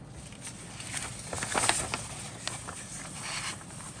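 Paper rustling and crackling as a folded model-kit instruction sheet is handled and turned to another page, loudest about two seconds in.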